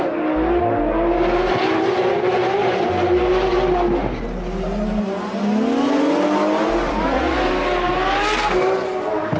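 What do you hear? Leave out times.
Two drift cars in a tandem run, engines held at high revs with the pitch swinging up and down as the throttle is worked through the slides, over the screech of spinning tyres.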